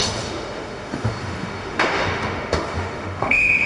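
A referee's whistle blows one steady, loud blast lasting about a second, starting a little past three seconds in, after a few sharp knocks of hockey play, the loudest about two seconds in.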